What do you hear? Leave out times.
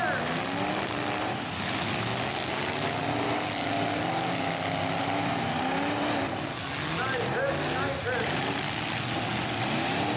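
Several demolition derby cars' engines revving hard again and again, their pitch rising and falling, with a few sudden crashes of car bodies hitting, over the noise of a large grandstand crowd.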